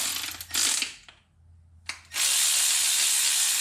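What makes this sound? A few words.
power ratchet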